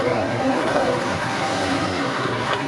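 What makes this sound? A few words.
train horn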